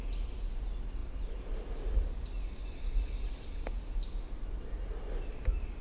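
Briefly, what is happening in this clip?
Forest ambience with songbirds calling.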